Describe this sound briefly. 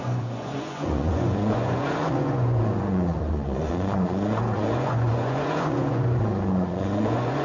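Toyota Hiace Grandia van's turbocharged engine revved again and again through an aftermarket turboback exhaust.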